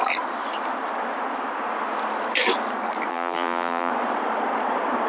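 Cardboard and paper packing being handled and pulled off bicycle handlebars: a handful of short crinkles and rustles over a faint steady hiss.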